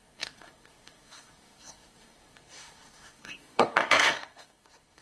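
Tabletop handling noises: a few light clicks while a CO2 airgun pistol is readied for a CO2 capsule, then a short loud clatter of hard objects about three and a half seconds in, as a hand reaches into a bowl on the table.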